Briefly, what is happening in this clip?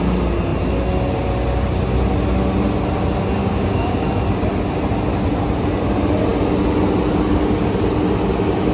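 Heavy diesel engines running steadily: a low, even drone with a few held tones that shift slightly in pitch.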